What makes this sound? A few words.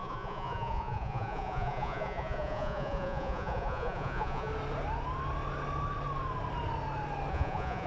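siren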